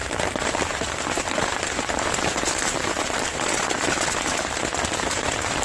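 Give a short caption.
Steady rain falling.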